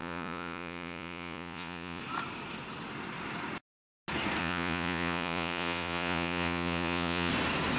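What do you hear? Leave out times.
Diesel engines of several ACE hydra pick-and-carry cranes running steadily under load as they lift a tanker.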